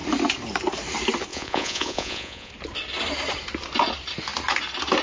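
Irregular knocks and clinks of tools and metal parts being handled during work on the car's engine, with two sharper knocks about four and five seconds in.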